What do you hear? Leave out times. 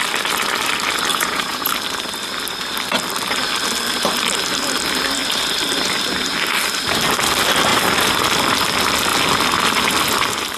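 Vegetable risotto with butter simmering in a frying pan on a camp stove, a low steady bubbling hiss.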